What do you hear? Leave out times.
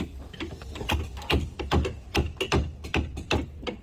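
Steady hammering.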